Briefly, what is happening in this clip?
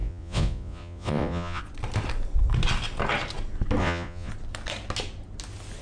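Tarot cards being shuffled by hand, a run of quick papery swishes and flicks.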